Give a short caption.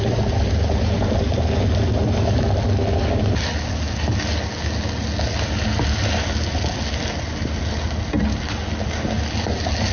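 Blood sausage and chopped onion sizzling steadily as they fry in butter in a pan, stirred and scraped with a wooden spatula.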